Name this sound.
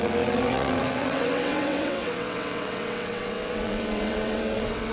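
car engine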